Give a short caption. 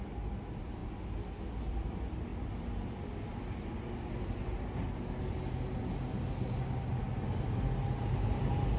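A Hiroshima Electric Railway streetcar running on street track, its rumble growing louder as it approaches.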